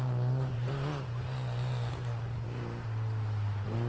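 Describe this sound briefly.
Sports car engine being driven hard around a tight course.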